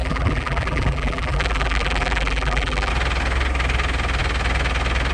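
Engine of a yellow lifting machine running steadily under load while it hoists an FV432's power pack out of the hull on a chain; the engine sound fills out slightly about one and a half seconds in.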